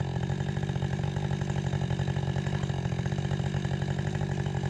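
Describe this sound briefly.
Husqvarna 550 XP Mark II 50cc two-stroke chainsaw running steadily.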